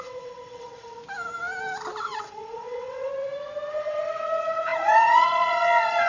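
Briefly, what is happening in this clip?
Chihuahua howling along with a tornado siren.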